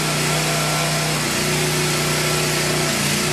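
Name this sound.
log splitter engine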